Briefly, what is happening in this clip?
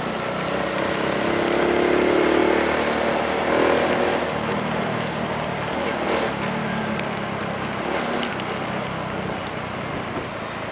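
Vehicle engine rising and falling in pitch as it speeds up and eases off several times, over a steady hiss of tyres on a wet road.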